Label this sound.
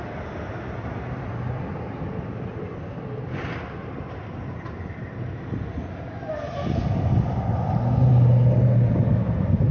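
semi truck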